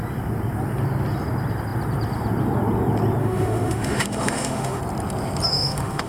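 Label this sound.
wind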